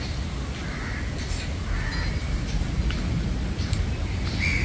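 Crows cawing now and then among other short bird calls, over a steady low rumble.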